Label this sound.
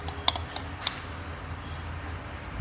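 spoon on bowl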